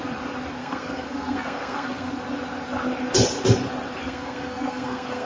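Fly ash brick plant machinery running with a steady hum. Two short, sharp noises come close together a little after the middle.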